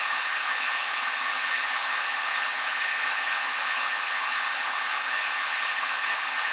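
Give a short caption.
Handheld hot-air blower running steadily with a whine, heating the heat-cure filler compound in a leather tear so it hardens.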